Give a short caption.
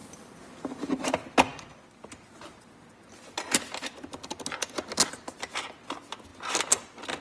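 Metal carburetor and plastic air intake box being handled and fitted together on a wooden workbench: irregular clicks, taps and knocks of parts against each other and the bench.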